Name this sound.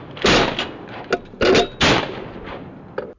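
shotgun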